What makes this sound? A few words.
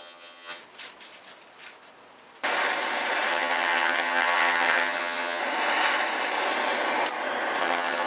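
gas torch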